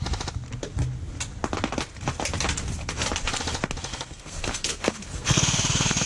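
Airsoft BBs from full-auto spraying rattle against the wooden pallet walls of the bunker as a stream of sharp, irregular clicks and cracks. Near the end comes a close, rapid burst of full-auto airsoft fire lasting about a second.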